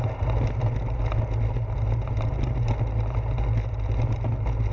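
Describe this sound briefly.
Wind and road vibration picked up by a handlebar-mounted GoPro Hero 4 on a moving bicycle: a loud, steady low rumble with frequent sharp clicks and knocks as the tyres run over asphalt and brick-paved street.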